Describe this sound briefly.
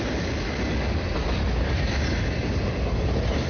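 Freight cars of a mixed manifest train rolling past close by: a loud, steady rumble and clatter of steel wheels on rail.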